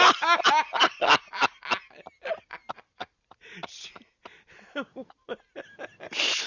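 People laughing hard. Quick high-pitched laughs come in rapid bursts at first, then thin out into scattered snickers and breaths, with a louder breathy laugh near the end.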